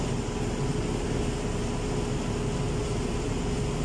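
Steady drone of running machinery and ventilation, with a constant hum tone and no change in level.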